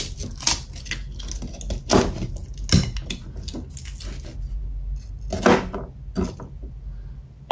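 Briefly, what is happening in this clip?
Garlic cloves being peeled by hand: dry papery skins crackling and tearing, with scattered sharp taps on a plastic cutting board.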